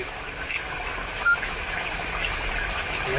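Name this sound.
voice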